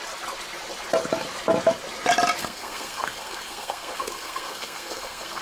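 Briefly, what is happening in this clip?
Mallet knocking on hardwood parts of a porch swing frame, driving the joints together.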